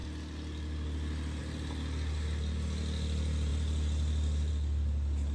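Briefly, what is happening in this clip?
Engines of a truck and a heavily loaded pickup running on a steep uphill road.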